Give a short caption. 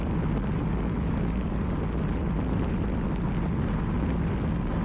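Motorcycle on the move: wind rushing over the rider's microphone, with a steady engine hum underneath.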